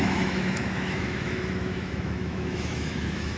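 Massey Ferguson 35 tractor's three-cylinder Simpson diesel engine running steadily.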